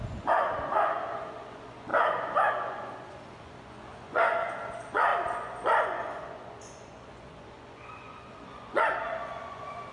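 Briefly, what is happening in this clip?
Small dogs barking.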